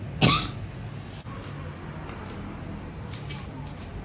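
A single short human cough about half a second in, followed by a few faint ticks over a low steady hum.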